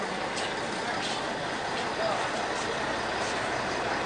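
Steady rushing background noise with faint, indistinct voices in it.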